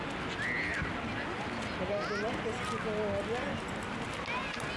In front of the sea, people on the beach, Villers-sur-mer, Normandy, France, Zoom H6